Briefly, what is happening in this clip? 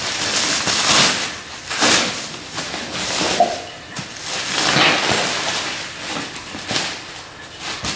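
Clear plastic stretch film and bubble wrap being pulled off, torn and crumpled by hand: an irregular run of crinkling and rustling, with scissors cutting into the wrapping.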